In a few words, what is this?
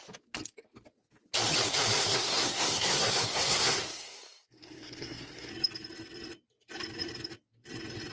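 sander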